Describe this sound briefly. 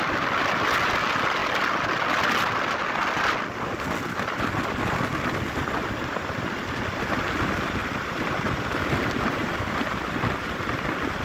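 Steady rush of wind and tyre hiss from a motorcycle riding at speed on a wet road, picked up by a helmet-mounted microphone.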